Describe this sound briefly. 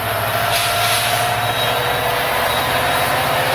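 BNSF EMD diesel locomotives, the train's mid-train distributed power units, running as they roll past, with engine hum and rail noise under wind on the microphone.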